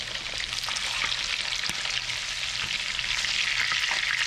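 Mahi-mahi fillets sizzling in a skillet of melted butter and vegetable oil: a steady crackle of frying, dense with tiny pops.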